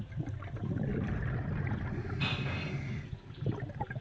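Underwater sound of a diver's breathing picked up by the dive camera: a low, steady bubbling rumble of exhaled air, with a short hiss about two and a half seconds in.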